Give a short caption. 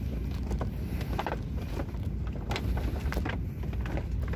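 Footsteps on a bamboo-slat walkway, with irregular clicks and creaks from the bamboo and a couple of sharper knocks, over a steady low rumble of wind on the microphone.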